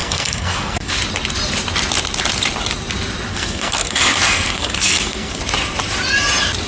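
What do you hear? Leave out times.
Plastic spice packets crinkling and rustling in irregular bursts as they are picked up and handled, over a steady low hum.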